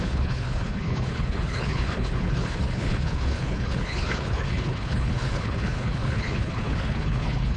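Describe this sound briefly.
Freight train tank cars rolling past: a steady low rumble of steel wheels on rail.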